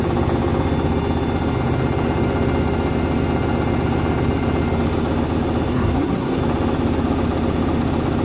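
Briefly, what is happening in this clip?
Luxor WM 1042 front-loading washing machine in its spin cycle, running steadily at speed with an even hum of several steady tones. It is spinning an unbalanced load on its 1000 rpm spin.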